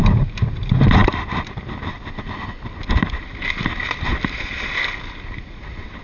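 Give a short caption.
Mountain bike with a seized front fork rattling and clunking over a rough dirt trail, tyres crunching on dry leaves.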